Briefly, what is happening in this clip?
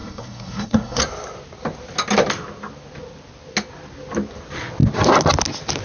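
Footsteps going down a staircase with scattered thumps and rustles from a handheld tablet being carried.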